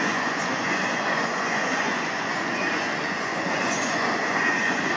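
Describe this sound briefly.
Florida East Coast Railway freight train's cars rolling steadily past, a continuous rumble of wheels on rail.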